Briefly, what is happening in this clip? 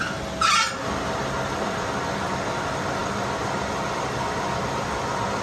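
Metal lathe machining a truck engine piston held in a four-jaw chuck.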